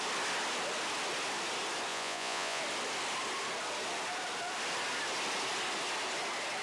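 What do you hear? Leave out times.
Mine-train roller coaster running at speed along its track, making a steady, loud rushing noise, with faint riders' voices in it.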